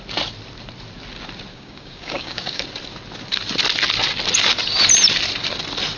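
Macaques scuffling and scrambling through dry leaf litter: a crackling rustle of leaves, brief at first, then dense and loud from about halfway in as two of them tussle. A short high-pitched squeal rises and falls at the loudest part of the scuffle.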